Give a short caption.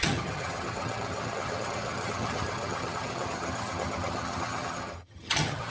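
Induction motor from a Miele washing machine switched on with a click, running with a steady low hum as it spins the drum pulley through the belt.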